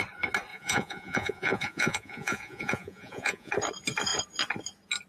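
Steel bench vice being wound open and shut by its sliding handle bar: a run of metallic clacks with a light ring, about two or three a second, that stops about four and a half seconds in.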